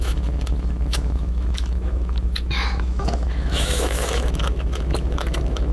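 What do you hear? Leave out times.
Small crabs in spicy chili sauce being cracked apart by hand and eaten close to a clip-on microphone: a steady run of shell crunches, bites and wet sucking sounds, with a few longer, louder slurps, over a steady low hum.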